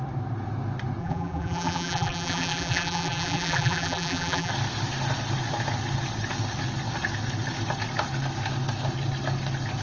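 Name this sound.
motor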